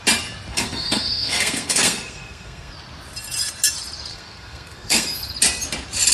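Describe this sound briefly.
Metal cookware and utensils clinking and knocking: irregular sharp clinks in small clusters, some with a short ring.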